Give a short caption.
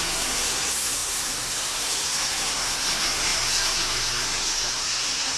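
Street traffic.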